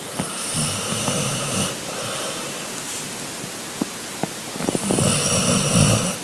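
A sleeping basset hound snoring, two long snoring breaths about four seconds apart, the second one louder.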